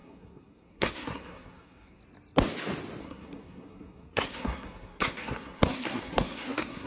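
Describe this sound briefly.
Brothers Pyrotechnics "Fierce" Cat F2 Roman candle combination firing.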